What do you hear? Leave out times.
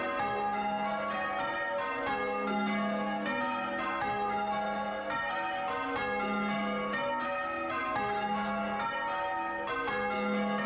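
A ring of six church bells, tenor 9 cwt in A-flat, change ringing full circle, heard close up in the bell chamber. It is a continuous, evenly paced stream of loud strikes.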